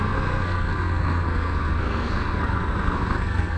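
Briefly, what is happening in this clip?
Yamaha Serow's air-cooled single-cylinder four-stroke engine running as the bike is ridden slowly, its pitch rising and falling with throttle changes.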